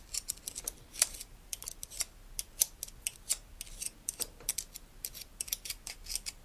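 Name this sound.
gears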